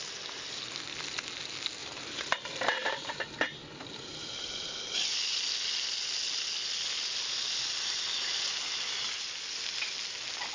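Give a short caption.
Chicken frying in oil in a small frying pan, sizzling steadily.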